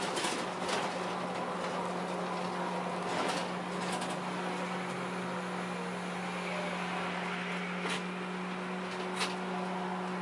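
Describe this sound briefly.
Škoda 15TrM trolleybus in motion, heard from the cab.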